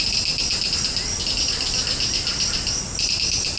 La Chorrera, Amazonas, Colombia - AMBIENTE SELVA
AMBIENTE SELVA CERCA A LA CHORRERA, GRABADORA TASCAM DA-P1 Y MICROFONO PV-88 SHURE. GRABACION REALIZA POR JOSÉ LUIS MANTILLA GÓMEZ.